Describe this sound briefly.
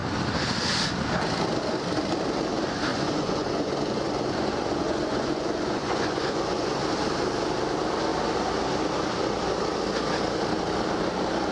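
Rental go-kart's small petrol engine running at speed under the onboard camera, its pitch rising and falling gently with the throttle through the corners, over a steady hiss of noise.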